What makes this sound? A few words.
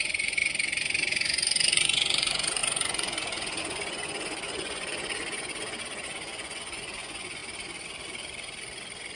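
steam locomotive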